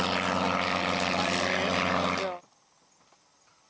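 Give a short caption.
Hughes 269A piston helicopter's engine and rotor running steadily.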